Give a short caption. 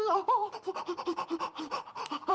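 A man crying out in pain.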